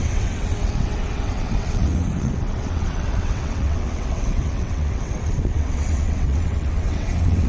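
Steady city street noise of passing traffic, with wind rumbling on the microphone.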